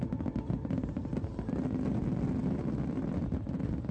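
Fireworks finale barrage: many shells bursting in rapid succession, their crackling reports running together into a continuous rumble.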